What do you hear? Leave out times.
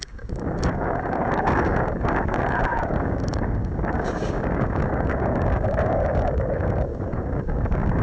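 Wind buffeting the glider's onboard camera microphone as the model is carried, with handling clicks and knocks on the airframe.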